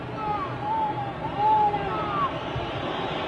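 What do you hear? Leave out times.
Stadium crowd noise from a football match broadcast.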